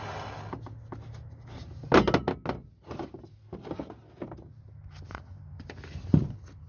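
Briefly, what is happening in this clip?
Hand-held gas torch burning with a steady hiss as its flame plays on a leather logger boot.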